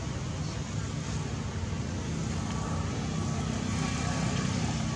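Steady low background rumble with a faint hiss above it, unchanging, with no distinct events.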